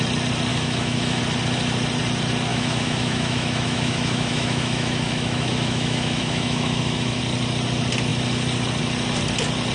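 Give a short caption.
Gas engine of a Timbery M100 portable bandsaw mill idling steadily.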